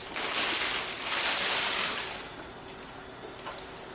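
Clear plastic bag crinkling and rustling as a vacuum sealer is slid out of it, in swells for about two and a half seconds, then only faint handling sounds.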